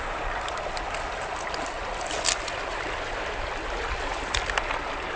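River water running steadily, with a couple of short knocks about halfway through and again near the end.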